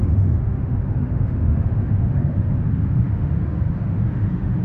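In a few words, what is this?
rumble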